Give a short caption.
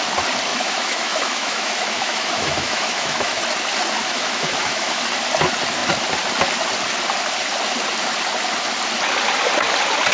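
Forest stream running steadily, with sharp, hollow knocks of bamboo being struck and chopped with a machete.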